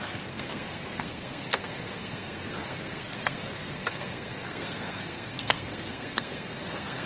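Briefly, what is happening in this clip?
Steady rush of nearby stream water, with about ten scattered sharp clinks of a ladle stirring in a metal cooking pot.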